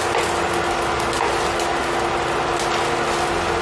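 Beaten eggs frying in hot oil in a pan, a steady sizzle, with a wooden spatula clicking against the pan twice in the first second and a half.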